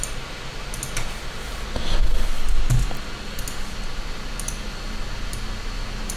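Computer mouse clicking at irregular intervals, single clicks and quick double clicks, with a low thump a little before the middle.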